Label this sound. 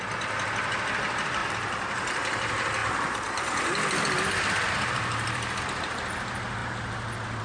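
car engine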